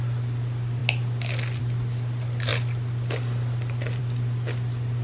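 Bites into a hard taco shell and chewing: several separate crunches spread through, with a steady low hum beneath.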